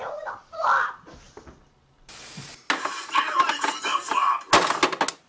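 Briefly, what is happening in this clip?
Voices from a rapid string of short home-video clips, separated by brief bursts of even, static-like hiss where one clip cuts to the next.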